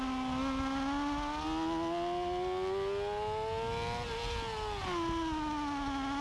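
Sport motorcycle engine running at high revs while lapping a track: the pitch sags, then climbs steadily for a few seconds, falls back around five seconds in and begins to rise again near the end.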